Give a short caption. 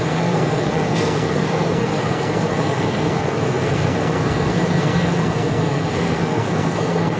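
Steady mechanical drone with a low hum, holding an even level without any change.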